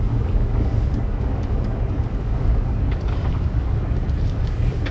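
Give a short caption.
Steady low rumble of a car rolling along, with a few faint clicks.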